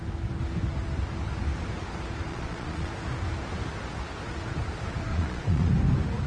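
Heavy rain falling steadily with a low rumble underneath, which swells loudest about five and a half seconds in.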